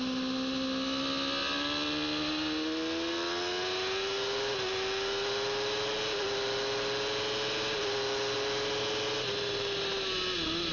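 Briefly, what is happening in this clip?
Kawasaki ZX-10R inline-four sportbike engine running hard at high revs, with wind rushing past.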